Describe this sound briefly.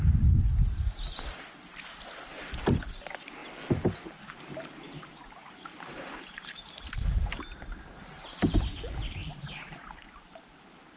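Canoe being paddled: a few sharp, irregular knocks of the paddle against the hull.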